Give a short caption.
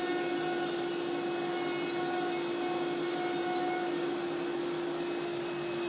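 A CNC router spindle and the FoxAlien HFS-800 HEPA vacuum run together while a quarter-inch two-flute upcut bit machines pine.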